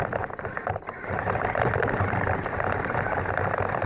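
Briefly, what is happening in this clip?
Himoto 1:10 RC truck driving fast over grass and leaf litter, heard from a camera mounted on the truck: a dense rattle and crackle of the running gear and of twigs, leaves and grass hitting the chassis.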